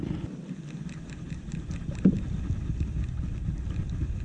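Wind rumbling on the microphone over open water, with a run of light ticks and a single sharp knock about two seconds in.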